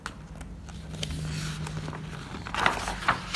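Paper rustling and soft handling clicks as a page of a large picture book is turned, loudest about two and a half seconds in.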